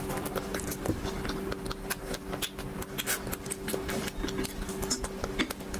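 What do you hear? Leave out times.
Close-miked chewing and mouth sounds of someone eating a soft sweet: a dense run of wet clicks and smacks. A steady low hum runs underneath.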